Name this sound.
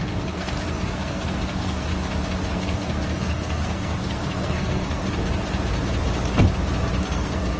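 car engine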